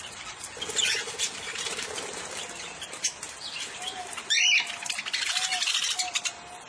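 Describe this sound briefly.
A flock of budgerigars (parakeets) chattering and squawking.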